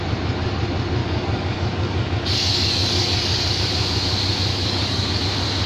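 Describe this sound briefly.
Diesel-electric locomotive standing at idle, its engine running with a steady low throb.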